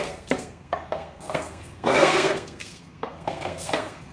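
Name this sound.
water splashing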